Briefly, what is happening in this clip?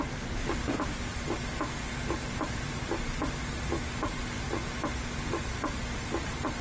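Recorded normal human heart sounds: a quiet, steady lub-dub, each beat a pair of short thuds from the heart valves closing (the atrioventricular valves for the lub, the semilunar valves for the dub), at about 75 beats a minute.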